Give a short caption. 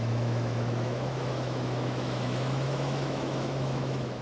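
Twin outboard engines of a center-console boat running hard through rough inlet swells: a steady low drone, broken by several sharp thumps as the hull slaps down on the waves.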